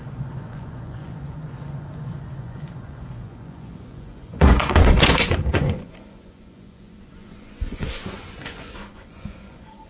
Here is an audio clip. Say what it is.
plastic window open/close
Window of my apartment being closed/open.
Recorder with Sennheiser MKH 8060 and Zoom F4.
Mono
close, open, window